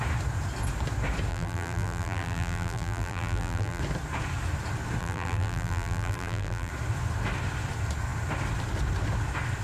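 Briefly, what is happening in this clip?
Y1 diesel railcar, rebuilt with Volvo engines, running along the line as heard from its driver's cab.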